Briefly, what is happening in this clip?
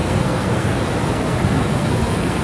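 Steady rushing background noise at an even level, with no distinct knocks, tones or voices.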